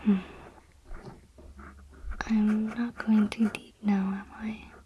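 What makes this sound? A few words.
woman's voice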